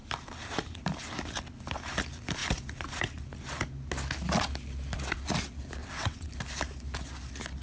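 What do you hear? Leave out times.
Cardboard trading cards being flipped through one at a time by hand.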